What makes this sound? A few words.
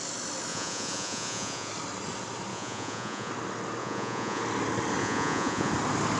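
traffic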